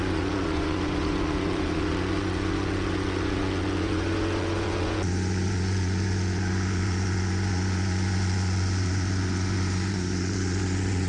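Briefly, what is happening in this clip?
Miniplane paramotor's Top 80 single-cylinder two-stroke engine and propeller running steadily in flight, a loud drone.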